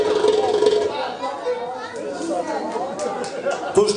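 Several people talking at once in a large hall, a jumble of voices with no single clear speaker. A steady held tone lingers for about the first second.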